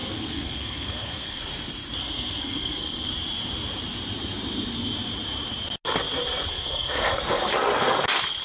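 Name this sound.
insects, pole knocks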